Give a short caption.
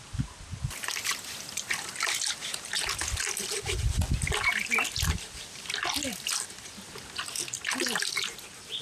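Hands scrubbing cassava roots in a plastic bucket of muddy water.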